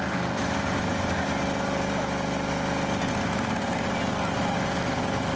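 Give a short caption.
Engines of two lifted riding lawn mowers revving hard under load as they push against each other.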